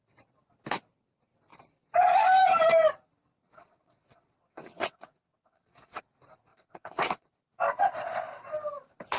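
A rooster crowing twice, loud about one and a half seconds in and fainter near the end, over a few scattered clicks and rustles from plastic-wrapped candle packs being shifted in a cardboard box.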